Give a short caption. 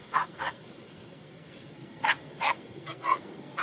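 A dog barking in short yaps while playing.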